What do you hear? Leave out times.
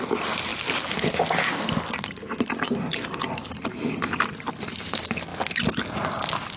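Close-miked biting and chewing of thick cheese-pizza crust.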